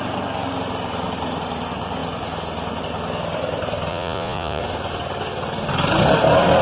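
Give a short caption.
Stihl BR 600 backpack leaf blower with its 4-MIX engine running under throttle, blowing hard, its pitch rising and falling several times as the throttle is worked.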